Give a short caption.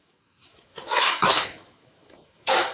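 Hard plastic clicking and clattering of a toy sniper rifle blaster being handled, in three short bursts.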